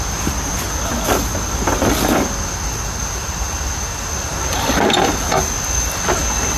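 Scale RC rock crawler truck with a Toyota pickup body crawling over creek-bed rock: a few short scrapes and crunches of its tyres on stone, the loudest about four and a half seconds in as it comes close.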